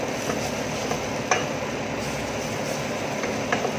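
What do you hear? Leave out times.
Minced ginger, onion and garlic sizzling in oil in a stainless steel pot, stirred with a wooden spatula that knocks and scrapes against the pot.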